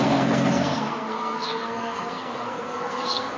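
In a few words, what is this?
diesel train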